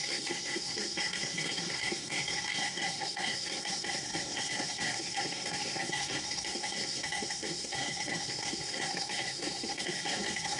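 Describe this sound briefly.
Model live-steam plant running under steam: the engines' valve gear and linkages tick rapidly and steadily over a continuous hiss of steam.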